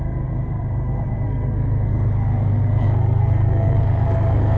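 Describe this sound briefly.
Intermodal freight train rolling past on the rails.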